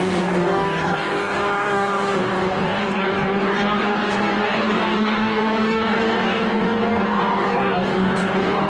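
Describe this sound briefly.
A pack of mini stock race cars running at racing speed, several engines heard at once. Their pitch rises and falls in slow swells as the cars accelerate and lift around the oval.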